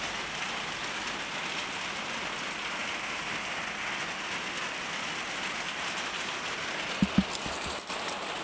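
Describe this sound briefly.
Steady rushing hiss like rain or running water.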